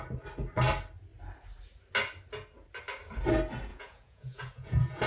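Hard clunks and knocks against a porcelain toilet tank, five or six spaced over several seconds, as the holder of a handheld bidet sprayer is hooked onto the tank.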